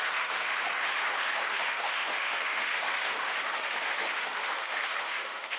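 A standing church congregation applauding, the clapping fading out near the end.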